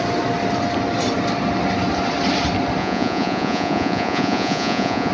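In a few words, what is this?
forge blower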